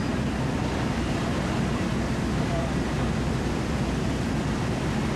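Steady, loud roar at a large burning warehouse fire, with a constant low rumble underneath and no breaks.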